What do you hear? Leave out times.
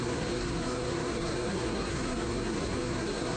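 Steady electrical hum with a faint hiss: the background room tone of the recording, with no other sound.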